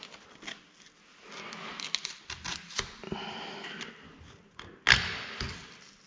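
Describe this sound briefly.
Boning knife cutting and scraping along the bone of a raw pork leg, kept close to the bone membrane.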